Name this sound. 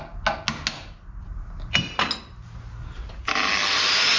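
bandsaw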